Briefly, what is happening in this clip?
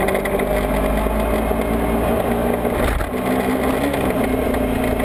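Sport motorcycle running at road speed, with the engine's steady note under wind rush on the mounted camera.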